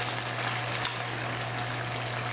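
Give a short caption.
Hot, starch-thickened chili-oil sauce sizzling and simmering in a wok just off the heat: a steady hiss over a low, constant hum.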